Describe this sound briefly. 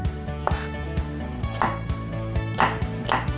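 Chef's knife dicing a red onion on a plastic cutting board.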